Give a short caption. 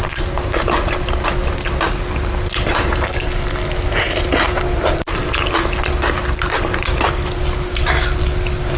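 Close-miked eating of bun pizza: bites into soft bread with frequent sharp clicks and crunches of chewing, over a faint steady hum.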